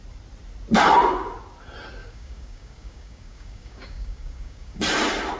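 A man's forceful exhalations while pressing heavy dumbbells on an incline bench: a short, sharp breath out about half a second in and a longer one near the end, each as the weights are driven up.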